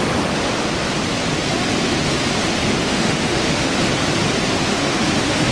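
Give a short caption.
Glacier-fed waterfall rushing through a narrow rock gorge inside the mountain: a steady, loud rush of falling water.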